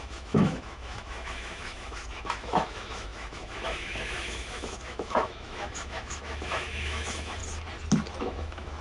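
Cloth rubbing over a freshly polished metal ring, wiping off the polishing residue, with four short knocks as the ring is handled against the wooden bench, the first, about half a second in, the loudest.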